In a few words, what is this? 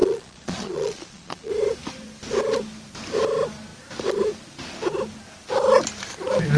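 cat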